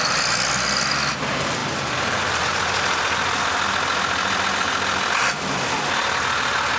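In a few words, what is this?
tractor engine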